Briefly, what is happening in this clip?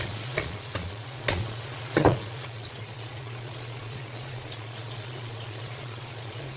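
Steady hiss of running water over a low hum.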